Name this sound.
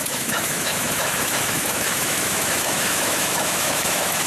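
footsteps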